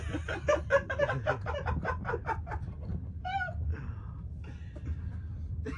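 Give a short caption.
Hard, breathy laughter in quick pulses.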